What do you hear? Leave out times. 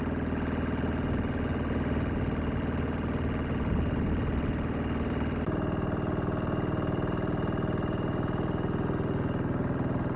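Wooden boat's engine running steadily under way, a constant drone with a steady pitch.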